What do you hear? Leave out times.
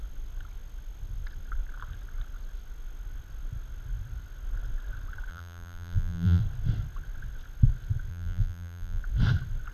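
Kayak being paddled along a calm creek: quiet paddle strokes and drips over a steady low rumble on the bow-mounted camera's microphone.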